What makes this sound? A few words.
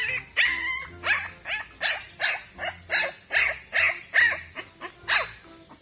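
puppy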